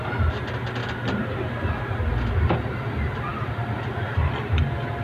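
Handling of a homemade wooden fishing gun, with a few clicks, the sharpest about halfway through, over a steady low hum.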